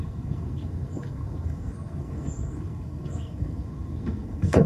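Outdoor background: a steady low rumble with a few faint bird chirps, and a single knock near the end.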